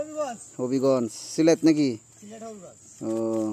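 A man's voice in short phrases over a steady, high-pitched insect drone.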